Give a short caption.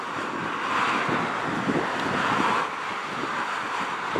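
Drone of a single-engine Cessna light plane's piston engine and propeller as it flies low past, with gusty wind buffeting the microphone.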